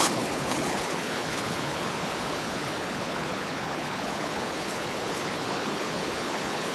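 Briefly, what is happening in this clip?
Steady rushing of running water, even and unbroken.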